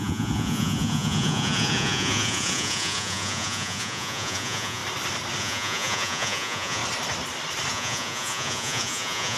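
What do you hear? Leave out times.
An express passenger train hauled by a diesel locomotive passes close by at speed.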